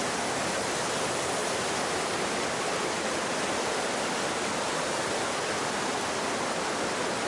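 Mountain stream and waterfalls rushing through a rock gorge, a steady, even rush of water with no change.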